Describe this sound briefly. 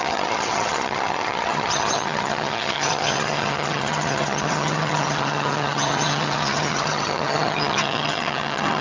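BNSF freight train's diesel locomotives approaching around a curve: a low engine drone mixed with wheel and rail noise, growing steadily louder.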